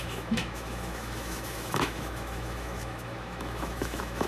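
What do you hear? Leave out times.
Packaging being handled: a box and a satin dust bag moved about, giving scattered light rustles and taps.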